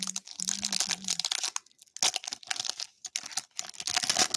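A trading-card pack's plastic wrapper being torn open and crinkled in quick, rapid rustles, with a short lull about two seconds in.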